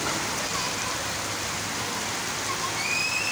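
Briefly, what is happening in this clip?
Heavy rain pouring steadily onto a street, a dense even hiss.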